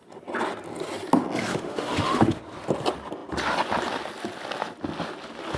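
Cardboard box and bubble-wrap packing being handled and unpacked: irregular rustling and crinkling, with several sharp knocks of cardboard.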